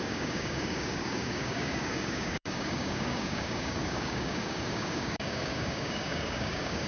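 Steady rushing noise, cut off abruptly for an instant twice.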